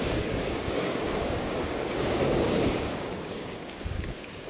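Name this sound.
surf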